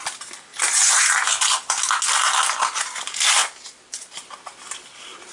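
A Panini sticker packet being torn open, the wrapper crackling and crinkling loudly for about three seconds from half a second in, then quieter rustling as the stickers inside are handled.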